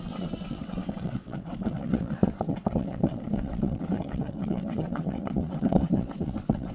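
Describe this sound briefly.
Sheep bleating.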